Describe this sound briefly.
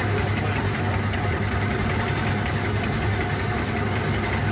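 Steam ploughing engine running steadily as it winds in its cable drum, hauling a tipping plough across the field: a steady low mechanical hum with faint steady tones above it.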